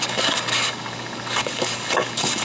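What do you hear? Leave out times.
Paper being handled: a vintage greeting card is opened out and the pages of a handmade paper journal are turned, with light rustling.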